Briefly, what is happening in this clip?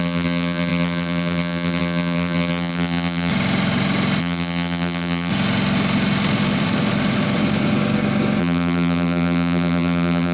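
Outboard motor of a small sailing boat running steadily under way, an even low drone.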